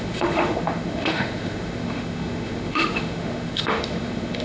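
A spoon clinking against a plate of rice while food is scooped up: four short, sharp clinks spread out over a few seconds.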